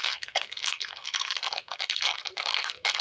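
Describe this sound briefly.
Plastic candy and lollipop wrappers crinkling and crackling under fingers as they are handled, in two long spells with a quieter stretch of a few light clicks between them.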